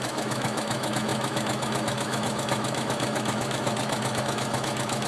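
Domestic electric sewing machine running steadily, stitching along a seam through the layers of a quilt: a motor hum under a fast, even ticking of the needle stroke, about ten stitches a second.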